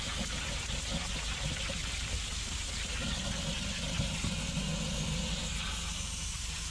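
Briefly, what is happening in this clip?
High-pressure drain jetter wand spraying a steady jet of water that hisses and splatters onto paving and a floor drain grate, with a steady engine hum from the jetter underneath.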